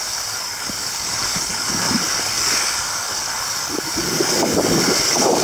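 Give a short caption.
Wind blowing across the microphone: a steady hiss.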